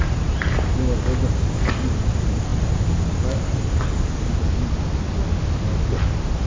Vinarje, Maribor, Slovenia - corners for one minute
one minute for this corner: Vinarje